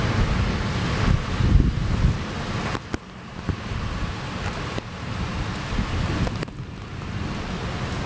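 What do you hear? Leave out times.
Rain pouring down in a summer thunderstorm: a loud, steady hiss with a low rumble underneath, dipping briefly a few times.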